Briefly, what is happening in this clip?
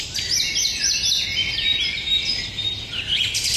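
A chorus of many birds chirping at once: short, high chirps falling in pitch, overlapping densely.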